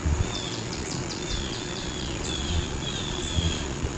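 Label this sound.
bird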